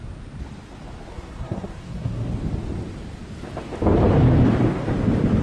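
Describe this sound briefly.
Thunder rolling and rumbling over steady rain, swelling and fading in several waves.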